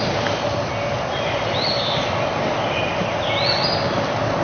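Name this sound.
songbird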